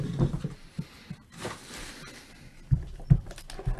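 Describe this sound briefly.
Cardboard trading-card hobby box being handled and opened on a table: scattered soft knocks and rustles.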